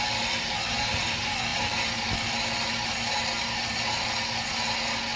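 ServoCity 116 rpm gear motor on a 2S LiPo running steadily, driving the dump-bed lift of a Tamiya King Hauler RC dump truck: an even mechanical whir with gear noise and a steady low hum.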